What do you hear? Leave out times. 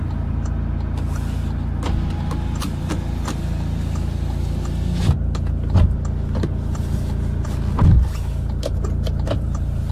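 Toyota Hilux diesel engine idling steadily just under 1,000 rpm, heard from inside the cab. A few brief knocks stand out.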